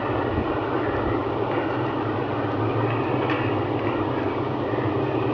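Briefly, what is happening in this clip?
Steady mechanical background drone, with a few faint clicks of plastic toner-cartridge parts being handled.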